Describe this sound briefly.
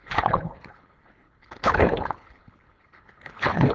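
A swimmer's strokes in open sea water, heard right at the surface.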